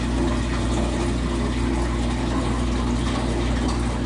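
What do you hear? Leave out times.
Reef aquarium's water circulation: water running and splashing steadily over a low, even pump hum.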